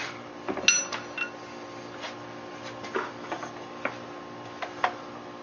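A sharp metal clank with a short ring about half a second in, as a steel pipe used as a lever is set down on the workbench, followed by a few light knocks of metal parts being handled on a cutoff saw.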